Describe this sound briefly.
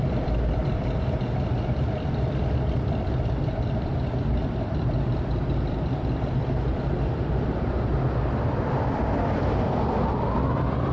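A stream of Ford Mustangs cruising past, engines rumbling steadily.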